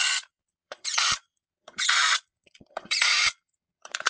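DeWALT 20V Max XR cordless drill-driver driving screws through a walnut runner into a plywood sled top, in four short bursts of about half a second each, roughly a second apart.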